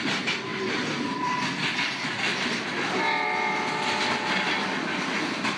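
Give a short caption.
A CN freight train led by two EMD SD75I diesel locomotives approaching and passing close by.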